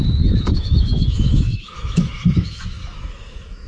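A bird singing a long run of rapid high whistled notes that slide slowly down in pitch, over a low rumble. Two short knocks come a little past halfway.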